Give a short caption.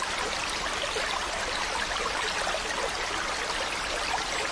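A small stream spilling over wet rocks in a low cascade: a steady trickling and splashing of water, flecked with small droplet splashes.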